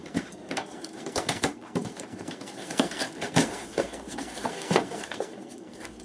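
Cardboard skateboard box being opened by hand: the lid and flaps scrape and rustle, with irregular sharp taps and knocks of cardboard throughout.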